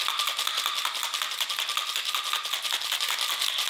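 Ice cubes rattling inside a stainless steel cobbler cocktail shaker that is shaken hard in a rapid, even rhythm to chill the drink.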